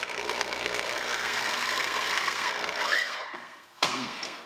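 Corded electric drill running steadily as it bores a hole through the car's roof sheet metal, then slowing and stopping about three seconds in. A single sharp click near the end.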